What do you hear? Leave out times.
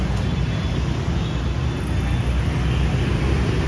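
City street traffic: a steady, loud din of passing vehicles.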